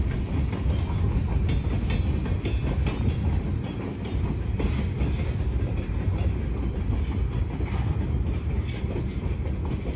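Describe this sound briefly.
Freight train cars rolling by with a steady rumble and wheels clacking over rail joints, the sound slowly fading as the train pulls away.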